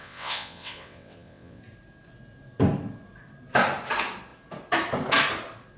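Cardboard packaging rustling as a plastic bottle is slid out of its box, then a single sharp knock about two and a half seconds in as the bottle is set down on the table, followed by a few more rustles and scrapes of handling.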